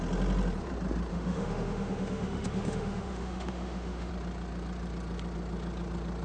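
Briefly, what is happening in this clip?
Van engine running steadily as the van is driven forward and back a few metres on snow chains, so that the newly fitted chains settle and can be tightened.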